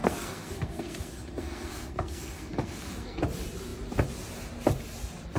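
Footsteps of a person walking at an even pace, about three steps every two seconds, over a steady low rumble.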